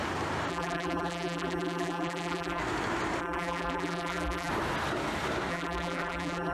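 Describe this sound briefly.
Steady road traffic: cars passing through a busy intersection, with a few short clicks and rattles scattered through it.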